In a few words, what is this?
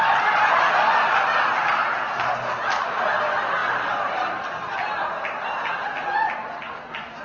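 audience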